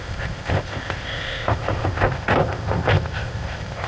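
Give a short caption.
Scattered knocks, clicks and rattles of a hard plastic engine air box being pulled loose from its mounts and lifted out.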